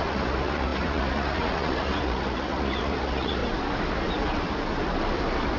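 Ocean waves: a steady rushing wash of surf.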